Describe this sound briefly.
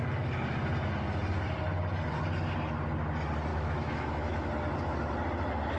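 Metra commuter train passing.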